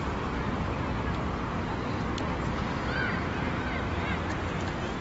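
Football pitch ambience: a steady low rumble with faint, distant shouts and calls from players scattered through it, and one sharp click about two seconds in.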